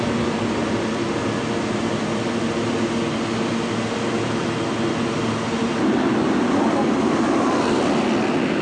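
Several motocross bikes' engines running together, a dense overlapping engine sound that grows louder about two-thirds of the way through.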